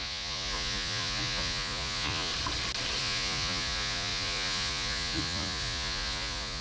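Flour-coated chicken pieces deep-frying in hot oil in a stainless steel pot: a steady loud sizzle, with a slotted spoon stirring the pieces and a light clink against the pot near the end.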